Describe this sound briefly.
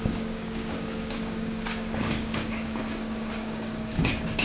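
Hydraulic waste compactor running.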